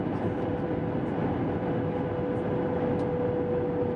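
Airbus A320 cabin noise on its approach: a steady rushing roar of engines and airflow heard from a seat over the wing, with a constant mid-pitched hum running through it.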